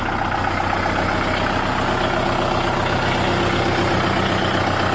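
Kubota MU 4501 tractor's 2434 cc diesel engine running steadily at idle.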